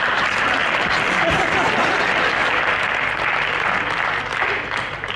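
Studio audience applauding, the clapping dying away near the end.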